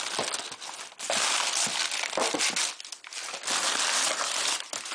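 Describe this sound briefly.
A cardboard parcel box being opened and unpacked: scattered clicks and rustles of the box and its tape.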